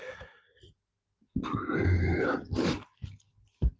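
A man burps once, a low throaty sound lasting about a second, then breathes out sharply; the superhot Dragon's Breath chilli is repeating on him.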